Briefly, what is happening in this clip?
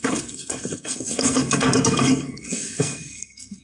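Metal gearbox parts of a two-wheel tractor clicking, knocking and rubbing as they are handled and fitted by hand into the transmission. The clicks and scrapes are irregular.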